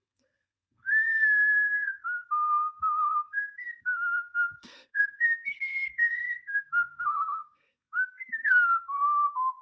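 A man whistling a tune: a single clear line of notes stepping up and down, some held, starting about a second in.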